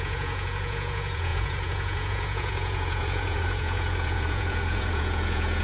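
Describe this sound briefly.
Komatsu D20P bulldozer's diesel engine running steadily as it works.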